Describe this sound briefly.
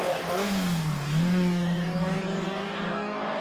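Alfa Romeo GTV 2000's twin-cam four-cylinder engine driven hard, its pitch climbing and dropping again and again as the car accelerates and comes off the throttle through the bends.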